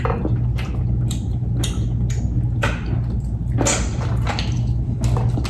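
Boiled crawfish shells being cracked and peeled by hand: a run of short, irregular crackles and clicks, loudest about three and a half seconds in, over a low steady hum.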